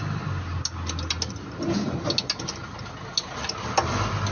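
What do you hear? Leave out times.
Steady low hum of an engine idling, with scattered sharp metallic clicks from a hand wrench working the bolts of a clutch pressure plate.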